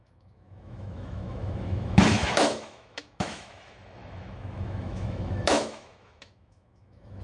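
Semi-automatic pistol fired twice, about three and a half seconds apart. Each shot is a sharp crack with a short ringing tail, heard over a steady background rush.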